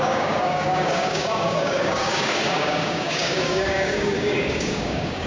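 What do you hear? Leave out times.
Indistinct voices of several people talking in a large indoor hall, none of them close or clear.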